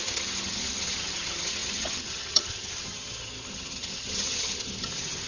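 Sliced fresh ginseng sizzling in oil in a nonstick frying pan over low heat, with one sharp click partway through.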